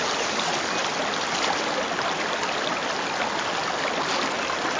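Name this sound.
water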